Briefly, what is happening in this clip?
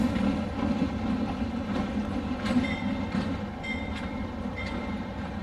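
Diesel road-switcher locomotive running light and moving away.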